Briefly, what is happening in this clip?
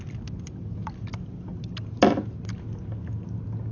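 Handling noise of fishing tackle in a kayak: scattered small clicks and rattles.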